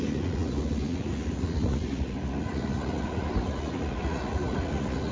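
Freight cars of a Union Pacific mixed freight train rolling steadily past, steel wheels running on the rails. The crossing's WCH mechanical bell is ringing.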